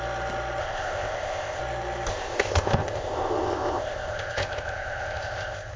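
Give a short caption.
Flex+Matic flat label applicator's motor running with a steady hum as it draws a poly bag through and applies a label, with a few light clicks and crinkles from the bag.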